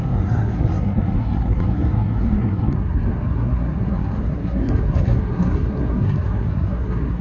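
A car driving on a highway, heard from inside the cabin: a steady low rumble of road and engine noise.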